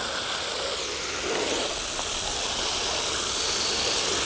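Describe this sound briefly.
Garden hose watering wand with a shower head spraying a steady stream of water onto dry compressed peat pellets in plastic seed-starting trays, soaking them so they swell.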